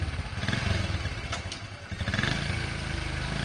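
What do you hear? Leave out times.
A small motorcycle engine running and revving as the bike pulls away, rising and falling in pitch.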